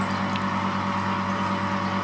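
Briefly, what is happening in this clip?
A steady low hum with several higher tones held throughout.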